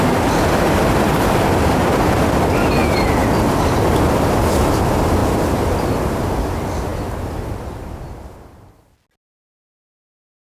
Greenwood, Mount Desert, Lee Road, Co. Cork, Ireland - Buzzards
I went exploring in the woods yesterday evening and came across this pair of Buzzards. I had to get my recorder out quickly as they called to each other above the canopy. I've seen these birds out this direction before. It's nice to see them living so close to the city. It was a very windy evening and you can hear it in the trees, and the little bit of wind noise in the mics. Recorder on a Roland-R07, internal mics. Lightly edited: low cut to reduce wind noise, and stereo width added.
Munster, Éire / Ireland, 4 May, 19:30